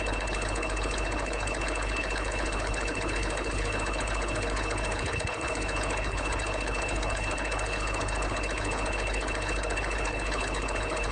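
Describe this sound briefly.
ELMO F-120 film projector running: a fast, steady mechanical clatter from its film-advance mechanism over the hum of its motor and fan, with a thin steady high whine.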